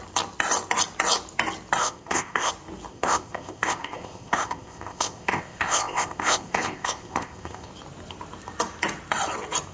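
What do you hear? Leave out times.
A metal spoon stirring cashews and raisins frying in ghee in a metal pan.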